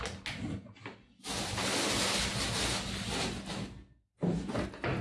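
Rustling and scraping of packaging as goods are handled in an open cardboard shipping box: a few light clicks, then a steady rustle of about two and a half seconds, then more brief handling noise near the end.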